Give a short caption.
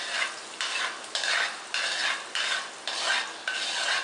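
Minced garlic sizzling in hot oil and butter in an aluminium wok, with a metal ladle scraping and stirring it around the pan.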